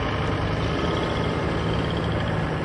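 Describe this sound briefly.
Farm tractor engine running steadily.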